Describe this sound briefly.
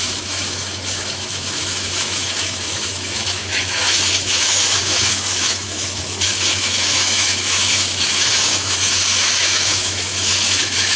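Knife slicing raw pork on a wooden cutting board, with irregular taps and the crinkle of plastic gloves handling the meat, over a steady low hum.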